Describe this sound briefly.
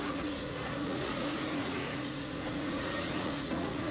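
Carpet extractor's vacuum running steadily as its wand is drawn across wet car carpet, sucking up the hot rinse water.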